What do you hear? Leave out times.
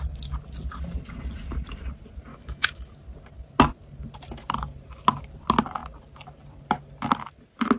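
Close-miked biting, crunching and chewing of dry chalk: irregular sharp crunches.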